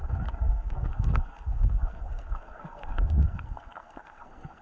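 Water sloshing and surging around a submerged camera while snorkelling over coral reef: low rumbling surges about once a second that die down near the end, over a steady hiss with scattered sharp clicks.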